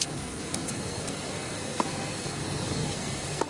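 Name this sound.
tennis rally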